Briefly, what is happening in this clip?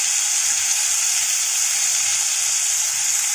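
Steady sizzling of grated Indian gooseberry, small onions and dried red chillies frying in oil in a stainless steel kadai, with a little water added to cook it through.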